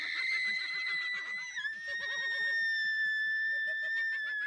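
A young woman's single long, high-pitched scream of fright, held steady. Its pitch drops a little about two seconds in.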